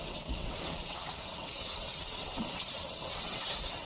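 Footsteps and legs brushing through tall grass and ferns, an irregular rustling and crackling of leaves and stems.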